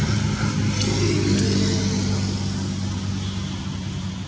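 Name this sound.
engine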